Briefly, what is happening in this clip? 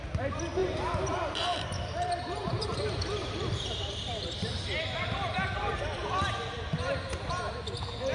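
Basketball game sound in a large gym: a ball dribbled on the hardwood court under steady background talk from players and spectators.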